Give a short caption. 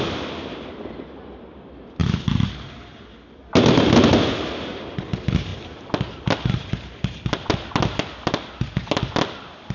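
Fireworks display.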